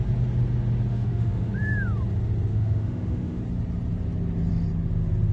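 Car engine and road noise heard from inside the cabin while cruising fast on a highway: a steady low drone. A short high chirp that falls in pitch sounds once, about one and a half seconds in.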